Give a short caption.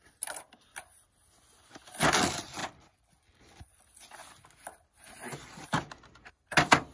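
A cardboard shipping box being cut and torn open by hand: irregular ripping and scraping of cardboard and packing tape, with a few sharp knocks as the packaging is handled on a counter.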